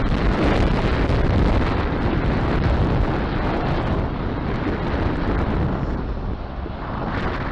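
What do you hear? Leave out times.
Heavy wind buffeting the camera's microphone, with the distant noise of a drift car's engine and tyres underneath.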